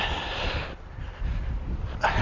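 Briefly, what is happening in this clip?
A man breathing hard as he does pull-ups on an outdoor bar.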